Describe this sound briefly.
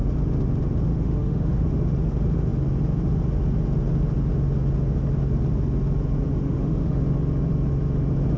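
Helicopter's engine and rotor running steadily, a constant heavy drone with a low hum.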